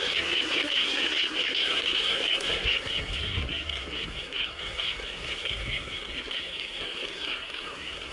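Wind buffeting the microphone in low gusts, with a fast, high pulsing chorus of calls behind it that fades toward the end.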